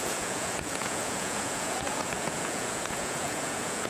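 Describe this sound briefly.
Steady rain falling, an even hiss full of small drop taps.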